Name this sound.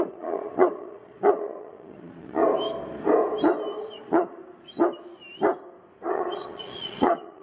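dog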